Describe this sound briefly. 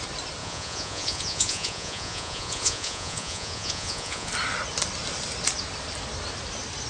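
Outdoor ambience: a steady background hiss with a bird calling now and then in short rapid trills, and scattered light clicks.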